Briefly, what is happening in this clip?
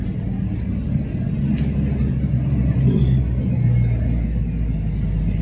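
A vehicle engine running steadily with a low hum.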